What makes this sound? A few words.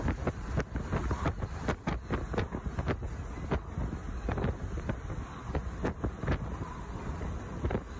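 truck wind noise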